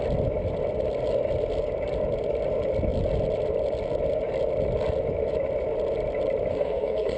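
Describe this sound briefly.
Steady wind rush and tyre rumble on pavement, picked up by a camera riding on a moving bicycle.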